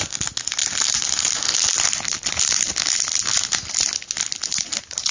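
A small plastic postal pouch is crinkled and tugged by hand, making a continuous irregular crackling that swells and fades as the grip shifts. The tough mailer doesn't tear open.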